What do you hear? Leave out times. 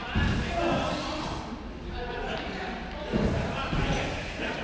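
Indistinct voices of several players calling out, echoing in a large sports hall, over running footsteps and repeated thuds on the hard floor and gym mats.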